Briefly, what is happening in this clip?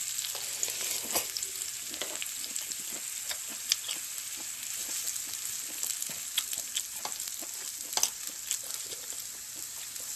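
Whole beef large intestines (daechang), mushrooms and onion sizzling in rendered fat on a small tabletop grill pan, with occasional clicks and scrapes of metal tongs on the grill.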